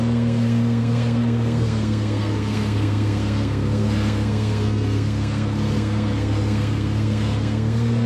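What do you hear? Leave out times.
Jet ski engine running at a steady cruising throttle, with the hull's spray and water rushing underneath. The engine note steps up and down a few times as the throttle changes.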